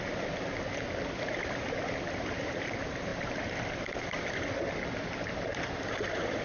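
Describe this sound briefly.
Steady open-water ambience from a boat on a lake: water lapping against the hull, with a faint low hum underneath.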